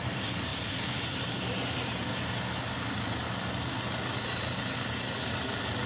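Turbine helicopter running on the ground with its main rotor turning, a steady engine and rotor noise with no change in pitch.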